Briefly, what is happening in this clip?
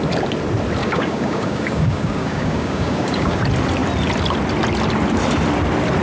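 Outdoor wetland ambience.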